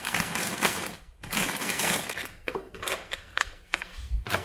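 Plastic snack packets rustling and crinkling as they are handled and pushed onto a shelf, with many short knocks and scrapes among the rustle.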